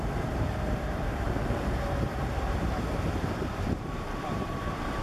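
Boat engine running steadily, with wind buffeting the microphone. A faint, high, steady tone joins about three and a half seconds in.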